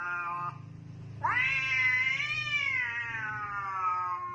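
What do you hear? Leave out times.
A domestic cat yowling in long, drawn-out caterwauls.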